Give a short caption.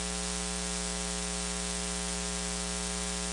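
Steady electrical mains hum with a buzzy stack of overtones over a constant hiss, picked up in the recording's audio chain.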